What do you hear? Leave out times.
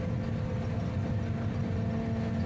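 Tractor diesel engine running steadily at constant speed, heard from the driver's seat as a loud, even drone with no change in pitch.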